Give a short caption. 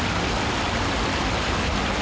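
Shallow stream running over rocks: a steady rush of water, with a low rumble underneath.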